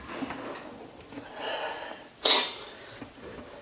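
A short, sharp burst of breath, like a huff or a sneeze, about two and a half seconds in, over faint handling rustle of a garbage disposal being held up to its sink mounting.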